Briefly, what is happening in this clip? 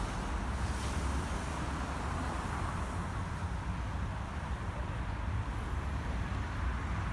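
Steady city road traffic: cars driving past, a continuous low rumble of engines and tyres.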